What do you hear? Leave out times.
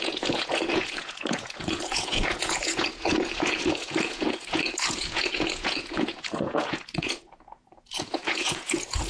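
Close-miked crunching and chewing of crispy fried chicken, a dense run of rapid crackles broken by a few brief pauses.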